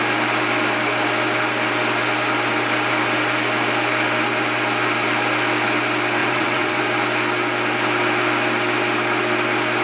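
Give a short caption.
Small benchtop metal lathe running steadily, turning a 3/8-inch mild steel rod with light cuts.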